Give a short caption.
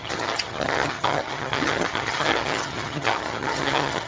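Close-miked eating: wet chewing and smacking mouth sounds, with fingers squishing and mixing rice on a steel plate, many small clicks and squelches. Steady heavy rain hisses behind it.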